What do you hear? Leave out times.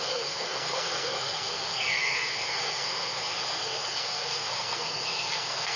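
Steady, high-pitched insect chorus of tropical forest ambience.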